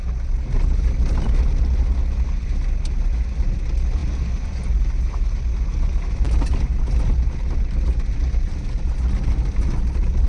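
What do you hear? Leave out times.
Car driving along a forest road: a steady low rumble of engine and road noise, with a few short knocks along the way.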